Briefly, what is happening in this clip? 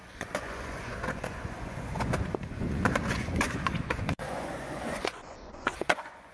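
Skateboard wheels rolling over concrete, with sharp clacks from boards popping and landing on tricks several times over.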